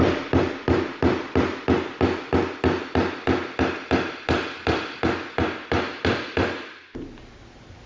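Hammer striking the top of a wooden 4x4 block, a steady run of about three even blows a second, driving a new oil seal into a tractor's rear axle gear case. The blows stop about a second before the end.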